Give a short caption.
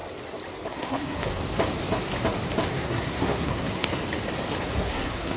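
Steady rain falling.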